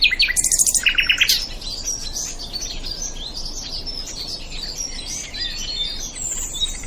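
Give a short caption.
Common nightingale singing.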